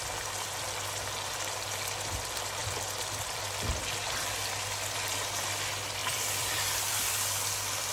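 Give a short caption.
Chicken and chickpeas frying in oil and tomato masala in a pan, stirred with a spatula.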